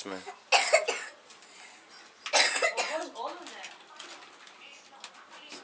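A person coughing: two short, sharp coughs about two seconds apart, with a little low speech after the second.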